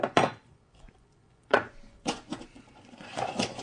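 Metal tools and clamps being handled on a wooden workbench: a handful of separate clattering knocks.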